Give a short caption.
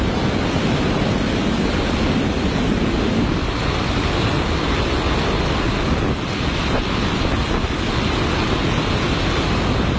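Loud, steady rush of wind over the microphone of a camera carried on a wingsuit pilot in fast gliding flight. It rises sharply in the first moments as the jump begins.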